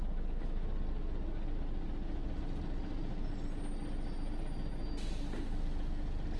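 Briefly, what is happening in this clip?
Scania Omnicity articulated bus under way, heard from inside: its nine-litre diesel hums steadily.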